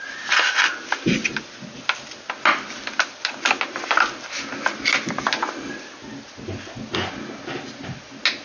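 Flexible plastic gear oil pouch crinkling in gloved hands as it is squeezed to empty it into the differential fill hole: irregular sharp crackles, thick through the first six seconds, then sparse.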